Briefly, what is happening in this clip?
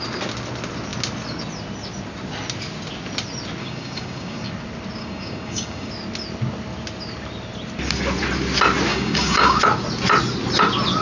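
Cleaver chopping garlic on a round wooden chopping block.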